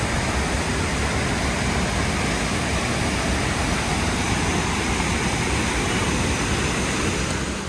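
Waterfall's rushing water, a steady roar that drops somewhat in level about seven and a half seconds in.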